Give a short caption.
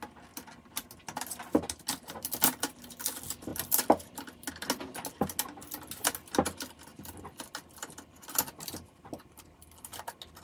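Wire harnesses and small cable connectors being unplugged and pulled from the metal chassis and circuit board of a 30-inch Apple Cinema Display. The sound is irregular small clicks and light rustles, with no steady rhythm.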